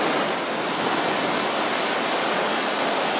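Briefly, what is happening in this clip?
Middle Fork Snoqualmie River in near-flood spate: fast, churning whitewater rushing steadily.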